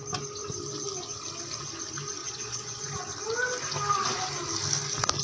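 Keema and kachnar curry simmering in a wok on low heat: a steady soft bubbling and sizzling of the thick sauce. A light click comes just after the start as the glass lid is set on.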